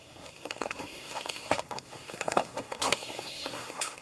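Plastic blister packaging of a boxed spinning-top toy being handled: irregular crinkles and sharp plastic clicks.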